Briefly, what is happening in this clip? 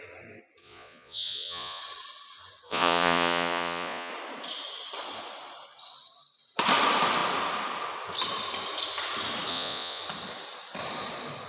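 Badminton rally in a large hall: rackets striking the shuttlecock.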